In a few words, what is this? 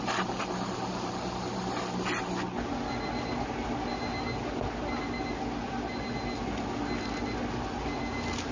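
appliance hum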